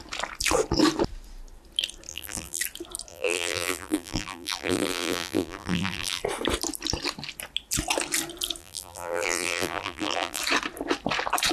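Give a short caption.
Close-up eating of spicy beef brisket soup with noodles: wet chewing and biting throughout.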